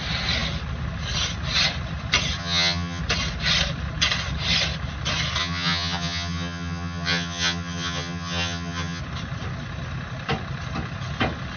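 Bulldozer's heavy diesel engine running steadily while it works soil, with irregular scraping and rattling bursts over the drone.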